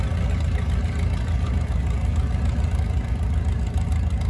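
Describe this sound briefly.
International Harvester crawler dozer's diesel engine running loudly as the machine is driven off.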